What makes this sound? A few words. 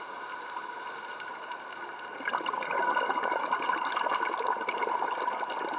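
diver bubbles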